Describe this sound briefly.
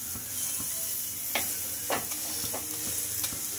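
Spinach paratha frying in oil on a nonstick tawa, a steady sizzle.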